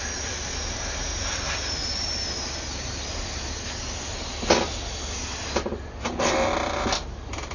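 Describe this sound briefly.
Airbrush hissing steadily as it sprays a coat of paint, with a few light clicks along the way.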